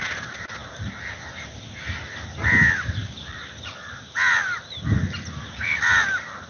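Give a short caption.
Crows cawing over and over.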